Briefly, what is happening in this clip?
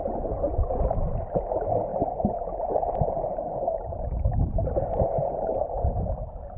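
Muffled underwater water noise through an action camera's waterproof housing.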